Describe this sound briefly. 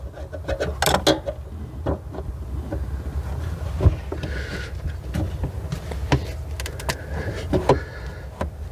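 Scattered clicks, taps and knocks of hand tools working at the mounting of a trunk lift support strut, irregular and uneven, over a steady low hum.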